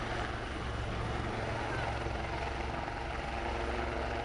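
Royal Navy AgustaWestland AW159 Wildcat helicopter hovering low, with a steady, loud rotor and engine roar and a low droning hum from the rotor blades.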